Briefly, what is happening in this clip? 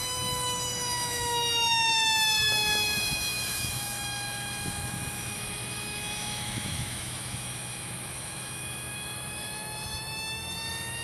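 Electric motor and propeller of a small radio-controlled delta-wing plane, whining steadily in flight.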